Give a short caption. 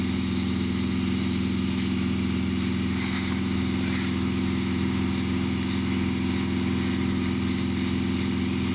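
Fire engine running steadily at high idle to drive its pump and feed the hose line: an unbroken, even engine drone.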